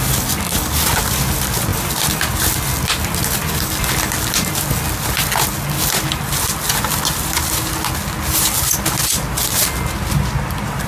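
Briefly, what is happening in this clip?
Bubble wrap and plastic packaging crinkling and crackling as it is pulled open by hand, with irregular sharp clicks.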